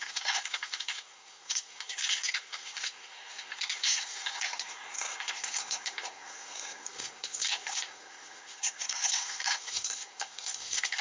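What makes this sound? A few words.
drill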